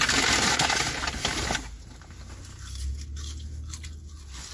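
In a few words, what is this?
food wrapper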